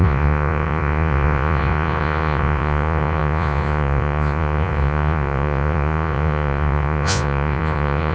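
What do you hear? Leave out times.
An engine running steadily at a constant speed, an even drone that does not change, with a couple of short clicks over it.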